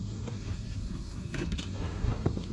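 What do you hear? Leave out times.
Steady high-pitched insect chirring.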